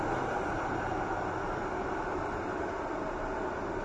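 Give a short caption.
MTR M-train electric multiple unit running through a tunnel and slowing into a station. The dense rumble of wheels and running noise fades steadily.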